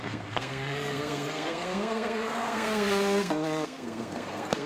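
Rally car engine at full throttle, its note climbing and holding high, then dropping sharply in quick steps a little after halfway, with another drop near the end.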